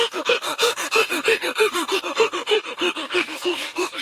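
Rapid, rhythmic panting gasps from a voice, about four to five a second, each a short cry that rises and falls in pitch.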